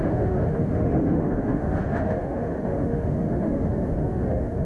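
Wind rushing over the microphone of a camera in a tandem paraglider's flight, a loud steady rumble with no pauses.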